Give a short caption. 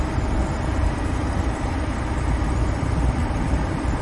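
Dynapac CA305 single-drum vibratory soil compactor working a gravel road base: its diesel engine runs steadily under a dense low drone from the vibrating drum.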